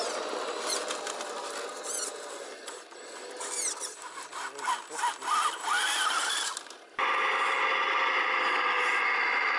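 Small electric motors and gear trains of RC scale crawler trucks whining as they climb over dirt and rocks, the pitch rising and falling with the throttle, with a few clicks from the drivetrain. About six and a half seconds in it cuts abruptly to a louder, steadier whine from a truck driving right over the microphone.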